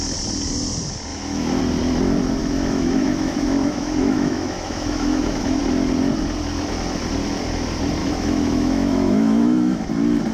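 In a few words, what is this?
motorcycle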